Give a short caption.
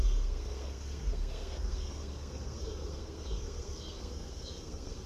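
Wind buffeting the microphone.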